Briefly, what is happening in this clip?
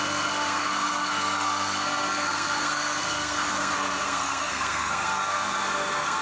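RX-30L lab vacuum homogenizer mixer running, its motors and pump giving a steady mechanical drone.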